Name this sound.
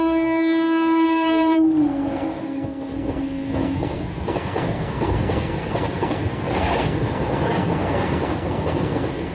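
train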